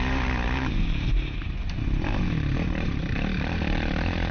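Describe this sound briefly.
Sport quad engine revving up and falling back again and again as the rider accelerates and shifts along a dirt track.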